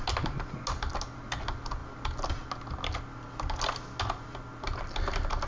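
Typing on a computer keyboard: irregular keystrokes while code is edited, with one louder key click near the end.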